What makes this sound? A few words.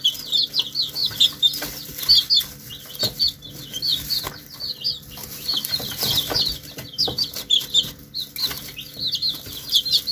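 chicks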